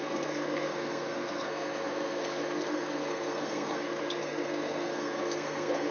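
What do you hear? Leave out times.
Steady trickling and bubbling of aquarium water, with many small splashy ticks, over a low steady hum.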